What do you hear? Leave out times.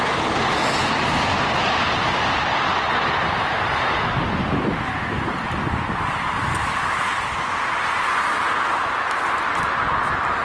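Airbus A320-200 airliner's CFM56 turbofan engines on final approach and landing.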